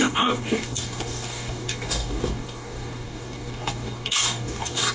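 Close-miked eating sounds: chewing and biting, with a short, sharp sound about four seconds in.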